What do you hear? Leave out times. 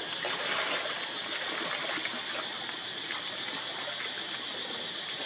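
Pond water rippling and lapping as a monkey swims through it with a baby clinging to its back.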